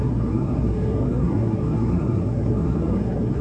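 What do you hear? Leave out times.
Cabin noise inside a CRJ-900 regional jet in descent: a steady, loud rumble of airflow and its rear-mounted GE CF34 turbofans, with a thin steady whine just above 1 kHz.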